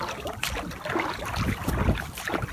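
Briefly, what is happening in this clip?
Water sloshing and splashing against a small inflatable boat in choppy waves, with wind buffeting the microphone in uneven gusts.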